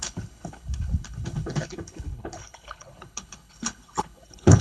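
Light water splashing and dripping at the side of a wooden boat as a hooked Spanish mackerel surfaces alongside on a handline. Scattered small clicks and knocks run through it, and a loud thump comes near the end.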